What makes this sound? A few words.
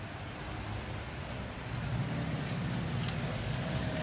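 car engines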